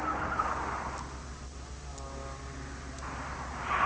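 BMW sedan braking hard from about 45 mph while turning in without locking a wheel, the sign of trail braking done right. Its tires rush on the pavement, a faint short tire squeal comes about two seconds in, and the rush rises again near the end.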